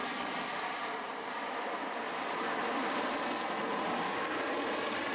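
F-35A Lightning II's single Pratt & Whitney F135 afterburning turbofan in a flypast with the afterburner lit: a loud, steady rush of jet noise.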